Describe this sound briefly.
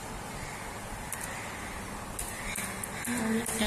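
Computer keyboard keys being typed: scattered single key clicks.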